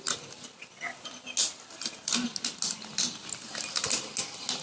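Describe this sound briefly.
A pigeon pecking at a window ledge: faint, irregular sharp taps and clicks.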